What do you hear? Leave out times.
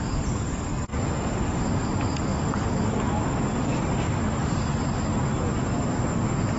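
Insects calling steadily in one high, even tone.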